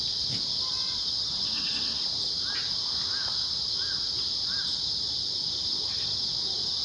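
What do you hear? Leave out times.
Steady chorus of insects, one continuous high-pitched trill.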